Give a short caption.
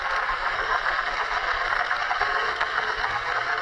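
Align T-Rex 700 radio-controlled helicopter heard close up through a camera on its tail boom.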